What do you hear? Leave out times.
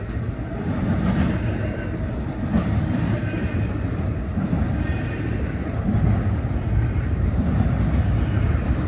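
Double-stack container train passing close by: a loud, steady rumble and clatter of steel wheels on the rails, with a low beat of thumps as each car's wheels roll past.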